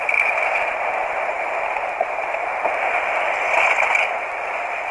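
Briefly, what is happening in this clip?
Steady hiss picked up by a helmet-mounted action camera's microphone while riding a chairlift, with scattered sharp clicks and knocks of the helmet and camera mount.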